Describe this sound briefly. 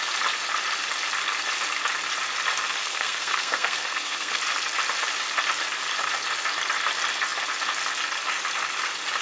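Tempura-battered chicken deep-frying in vegetable oil: a steady crackling sizzle with many small scattered pops.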